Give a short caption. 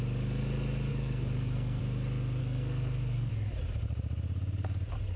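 Quad bike (ATV) engine running at a steady, even throttle.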